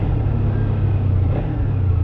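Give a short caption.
Kawasaki Ninja 300 on the move: wind rushing over the microphone, with the bike's parallel-twin engine running steadily underneath.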